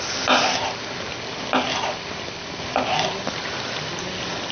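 Three knife strokes slicing a cucumber thinly, each ending in a sharp knock of the blade on a wooden cutting board, about a second and a quarter apart, the first the loudest. A faint sizzle of cutlets frying in oil runs underneath.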